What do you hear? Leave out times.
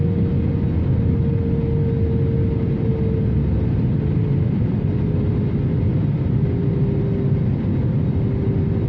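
Steady cabin noise of an Airbus A321neo in descent: engine drone and the rush of air over the fuselage, heavy in the low end.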